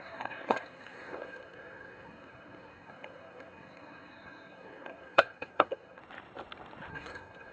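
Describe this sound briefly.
Footsteps on a forest floor of dirt, pine needles and sticks, irregular and fairly faint. A few sharp clicks or snaps stand out.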